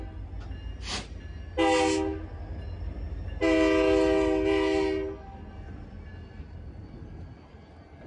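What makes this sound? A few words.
train horn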